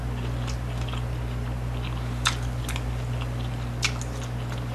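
A person chewing a mouthful of food close to the microphone: soft scattered mouth clicks, with two sharper clicks about two and a half and four seconds in, over a low steady hum.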